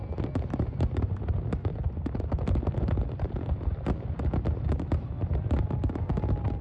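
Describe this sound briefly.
Fireworks display at full intensity.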